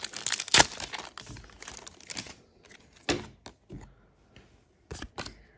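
Foil Pokémon booster pack wrapper being torn open and crinkled for about two and a half seconds, followed by a few short, sharp clicks as the cards are handled.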